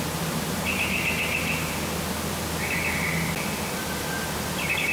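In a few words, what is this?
animal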